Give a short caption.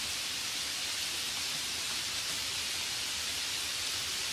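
Steady rain, an even hiss with a few faint ticks of drops.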